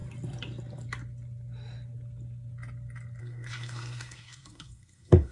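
Kombucha pouring from a plastic pitcher through a plastic funnel into a glass swing-top bottle, a steady trickle that stops about four seconds in. Two loud thumps follow shortly after.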